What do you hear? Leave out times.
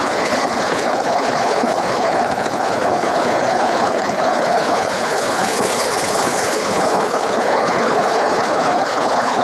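Miniature passenger train running along its track, heard from a riding car: a steady rumble and clatter of small wheels on the rails.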